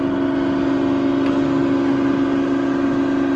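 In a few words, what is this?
cylindrical grinder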